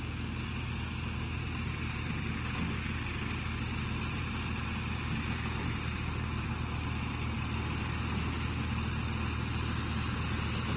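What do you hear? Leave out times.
Tractor engine running steadily as it drives a reaper binder cutting wheat, its drone slowly getting louder as the machine comes closer.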